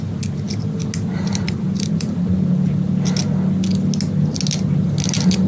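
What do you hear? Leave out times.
A small hook scorp scraping and paring wood out of the broken end-grain face of a plane tote, hollowing it slightly. It makes quiet, irregular crisp scrapes and clicks over a low steady hum.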